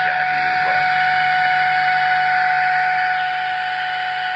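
Medium-wave reception through the Videoton R5932 radio's loudspeaker, driven by its one repaired germanium-transistor amplifier channel: steady hiss with a high whistle tone, the interference heard between or under AM stations, over a low hum. A few short gliding tones come near the start.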